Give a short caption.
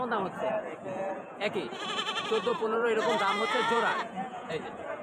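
Young goats bleating.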